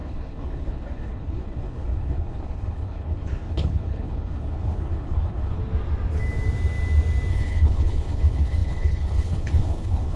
Perugia, Italy - at the train station
sounds of the train station
23 May 2014, 14:31